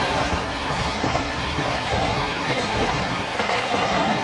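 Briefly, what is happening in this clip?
WAP-7 electric locomotive's horn sounding as an express approaches at speed.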